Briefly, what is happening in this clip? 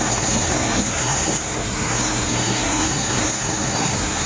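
Volkswagen Schwimmwagen Typ 166's air-cooled flat-four engine running steadily as the amphibious car cruises under propeller power, under a constant rush of water.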